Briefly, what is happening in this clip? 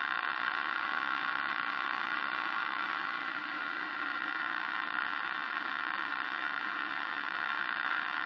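Motorcycle engine running at a steady pace while riding, with road and wind noise, heard through the bike's onboard camera.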